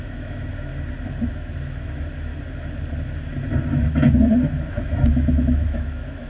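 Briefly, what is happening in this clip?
Off-road Jeep's engine running at low speed as it crawls along a rough snowy trail.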